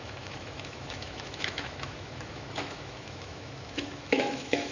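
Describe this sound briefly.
Chillies and curry leaves frying in oil in a metal pan, with a steady sizzle, while a metal spatula stirs and scrapes against the pan.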